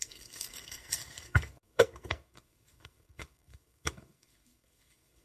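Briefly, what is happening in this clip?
Dry bay leaves crinkling and crumpling as they are handled and torn, with several sharp knocks of the plastic chopper bowl and lid being set down.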